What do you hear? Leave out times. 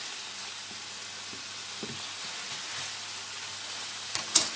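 Chopped tomatoes sizzling in oil in a nonstick frying pan.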